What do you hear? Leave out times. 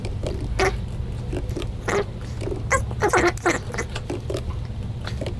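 Computer keyboard typing in short irregular bursts of keystrokes, with mouse clicks.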